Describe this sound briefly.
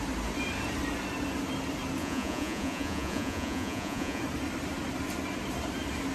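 Steady droning hum of running kitchen equipment, with a few sharp clicks of utensils over it.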